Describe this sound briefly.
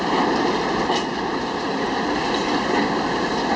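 PKP ST43 diesel-electric locomotive running under power as it hauls a train of open freight wagons slowly past.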